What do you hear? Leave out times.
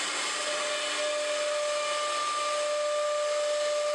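Four-spindle CNC router running, its spindle bits cutting through a chipboard panel: a steady whine over a hiss of cutting noise.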